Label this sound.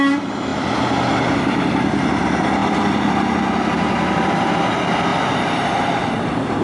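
semi truck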